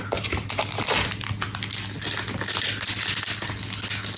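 Foil wrapper of a Pokémon Stellar Crown booster pack crinkling and tearing as it is handled and opened: a dense, irregular run of crackles, loudest about a second in.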